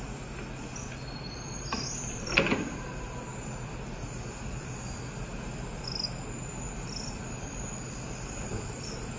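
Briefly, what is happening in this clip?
Plastic baby toys and teething rings knocking and rattling on a wooden ledge as a young white-faced saki monkey handles them, over a steady background hum.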